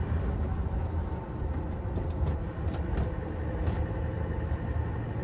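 Land Rover Defender being driven on the road, heard from inside the cab: a steady low engine drone with road noise and a few light knocks.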